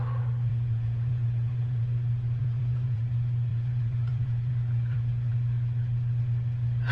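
Steady low hum at one unchanging pitch, like a motor or electrical hum in the room.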